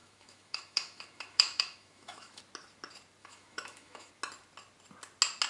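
A utensil clinks and scrapes against a glass bowl in irregular short knocks as thick icing is scraped out into a plastic zip-top bag. The clicks bunch together about one and a half seconds in and again near the end.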